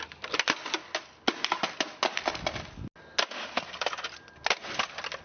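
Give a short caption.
Plastic toy cash register being worked by hand.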